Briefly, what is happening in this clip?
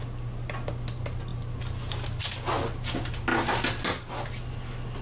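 Kitchenware being handled on a counter.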